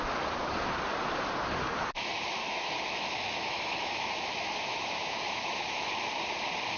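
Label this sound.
motorcycle engine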